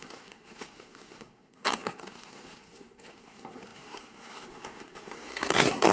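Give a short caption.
Plastic bubble wrap crinkling and rustling as it is handled and pulled open.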